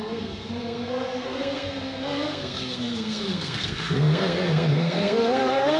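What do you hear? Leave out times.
BMW S1000RR inline-four superbike engine in a Fiat 500, revving high and dropping back again and again as the car is driven hard, its pitch climbing and falling irregularly throughout.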